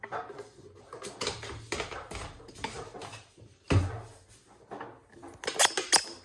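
Plastic cap being fitted and screwed back onto a plastic fabric-softener bottle, with scattered clicks and scrapes of plastic handling. A heavy knock about four seconds in, as the bottle is pressed down on the counter, and a few sharp clicks near the end.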